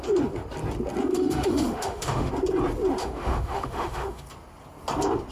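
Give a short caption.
Domestic pigeons cooing over and over, low coos following one another through the whole stretch, with a few short rustles and taps among them.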